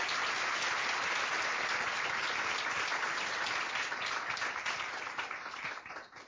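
Audience applauding: dense clapping that thins to scattered claps and dies away near the end.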